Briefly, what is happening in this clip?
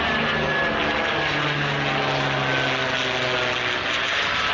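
P-40 Kittyhawk's V12 piston engine and propeller droning as the fighter flies its display.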